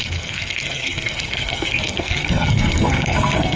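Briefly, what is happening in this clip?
Scuba diver breathing through a regulator underwater.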